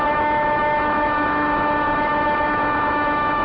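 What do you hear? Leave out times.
Electric motor and propeller of a Sonic Modell AR Wing flying wing heard from its onboard camera.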